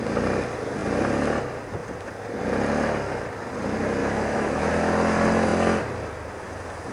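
ATV engine running under throttle, its revs swelling and dropping several times as the throttle is opened and eased off.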